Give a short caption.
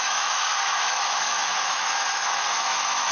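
Wind rushing over the microphone of a moving Yamaha Majesty S scooter, with the drone of its single-cylinder engine underneath.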